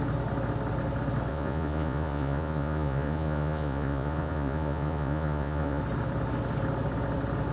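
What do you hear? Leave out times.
A faint, steady mechanical hum of a running motor, with a few faint light ticks.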